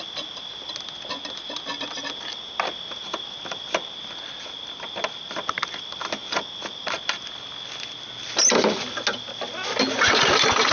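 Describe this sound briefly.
Craftsman push mower's small engine being pull-started after gas was squirted into the carburetor: a few faint clicks.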